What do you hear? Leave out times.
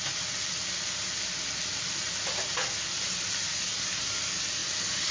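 Potatoes, vegetable peel and masala sizzling steadily in an iron kadhai.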